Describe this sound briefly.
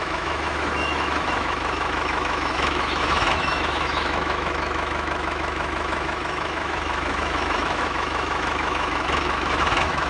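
Steady tractor engine drone from the toy tractors.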